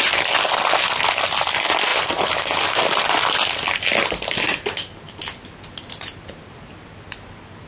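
Plastic packaging crinkling for about five seconds, then a few scattered light clicks.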